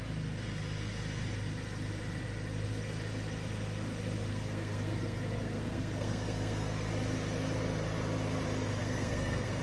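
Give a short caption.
1992 John Deere 318 garden tractor's two-cylinder Onan engine running steadily while it drives a front snowblower through heavy wet snow.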